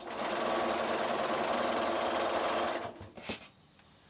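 Electric sewing machine stitching a patchwork seam at a steady speed for about three seconds, then stopping, followed by two short clicks.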